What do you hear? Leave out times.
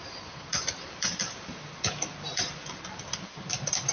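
Computer keyboard typing in irregular runs of quick keystrokes, with pauses between runs.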